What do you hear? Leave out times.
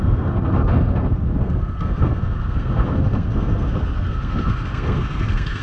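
Wind buffeting the microphone on a fast downhill bicycle ride: a loud, continuous rushing, with a steady thin whine running underneath.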